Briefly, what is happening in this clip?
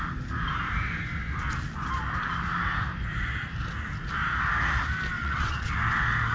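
Crows cawing over and over, harsh calls following one another in quick succession.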